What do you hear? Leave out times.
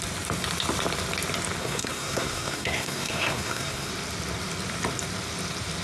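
Sambusa deep-frying in hot oil, a steady sizzle.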